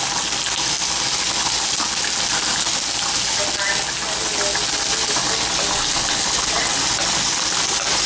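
Sliced calabresa sausage frying in a little oil in a pan, with sliced onion just added: a steady sizzle with scattered crackles.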